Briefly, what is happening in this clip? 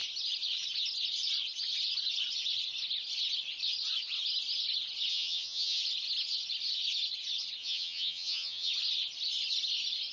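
A flock of house sparrows chirping continuously: many overlapping chirps merge into a steady chatter.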